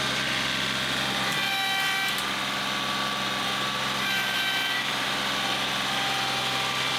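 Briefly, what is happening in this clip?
John Deere 2038R compact tractor's three-cylinder diesel engine running steadily under load while the front loader scoops into and dumps a dirt-and-debris pile.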